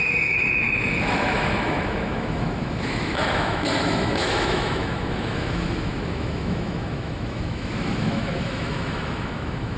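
A whistle blown once near the start, a steady high tone lasting just over a second, over the open noise of an ice rink. About three and a half seconds in come three sharp knocks from the play on the ice.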